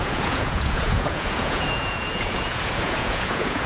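Steady rush of outdoor wind, with a small bird giving short, high double chirps about once a second and one thin whistled note near the middle.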